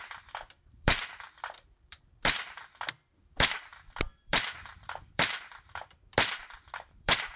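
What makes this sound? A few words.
rifle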